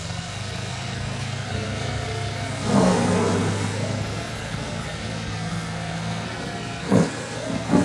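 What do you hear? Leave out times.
Snow Joe iON18SB cordless 40-volt snow blower's electric motor and auger running steadily with a low hum while clearing icy slush and snow.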